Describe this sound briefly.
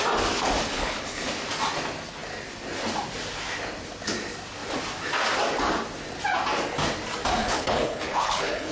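Two grapplers breathing hard and grunting as they wrestle, with bodies and limbs thudding and scuffing on the mats.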